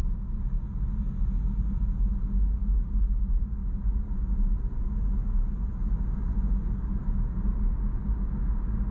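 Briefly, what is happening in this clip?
A car driving in city traffic, heard from inside the cabin.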